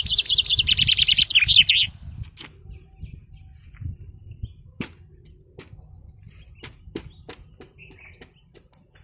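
A bird calling: a rapid run of high chattering notes lasting about two seconds, the loudest sound here. After it come scattered light clicks and taps.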